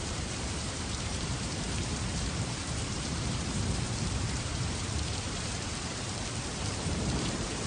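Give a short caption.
Steady rain falling through a thunderstorm.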